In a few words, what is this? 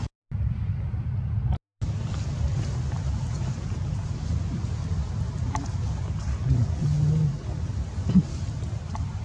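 ambient noise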